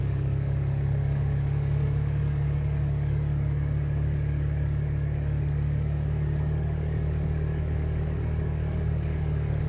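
Motor vehicle engine running steadily at low speed as it drives, a constant low drone.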